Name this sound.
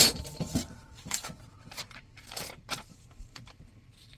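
paper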